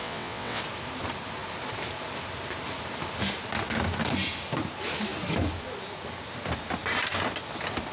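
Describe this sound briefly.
Scattered clicks, knocks and rustles of things being handled.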